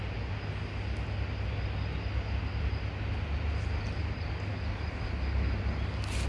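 Steady outdoor background noise: a low rumble with an even hiss above it, and one brief faint click about six seconds in.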